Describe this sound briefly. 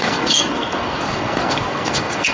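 Tennis balls hit by racquets and bouncing on a hard court.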